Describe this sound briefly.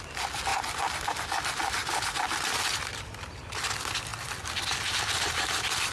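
Fresh green leaves and stems being handled.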